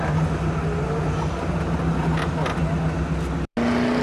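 Off-road jeep engine running steadily at low revs, heard from inside the cabin. Near the end the sound cuts out for an instant, then a louder, steadier engine note comes in.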